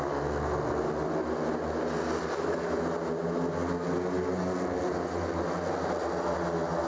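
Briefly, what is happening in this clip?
Several speedway motorcycles with 500 cc single-cylinder engines racing together at high revs. The pitch climbs.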